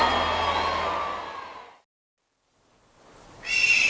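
A sustained soundtrack bed with steady held tones fades out to silence about halfway through. Near the end a new background sound fades in, carrying a high whistling tone that dips slightly in pitch.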